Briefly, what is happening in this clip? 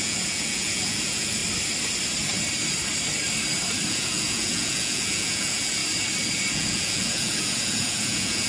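Twin-spindle CNC router running.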